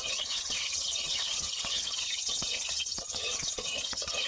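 Hot oil sizzling in a metal kadai, with a metal spatula scraping and clicking against the pan as it is stirred through the oil.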